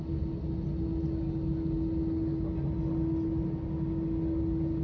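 Airbus A320 cabin noise while taxiing, heard from inside over the wing: a steady engine drone at taxi power with one steady hum tone running through it.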